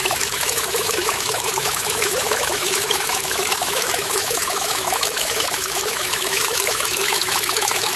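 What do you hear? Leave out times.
Small stream of water running and splashing over rocks in a little cascade, a steady trickling rush.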